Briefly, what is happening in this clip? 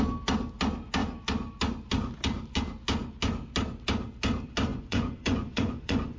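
Hammer beating a steel post-base plate flat while it is clamped in a hitch-mounted vise.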